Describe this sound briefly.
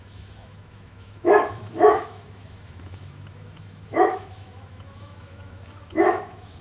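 A 40-day-old Cane Corso puppy barking in play.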